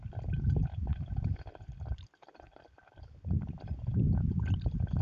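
Water gurgling as it is poured from a plastic bottle into a football through its narrow valve. It comes in two spells with a short pause about two seconds in.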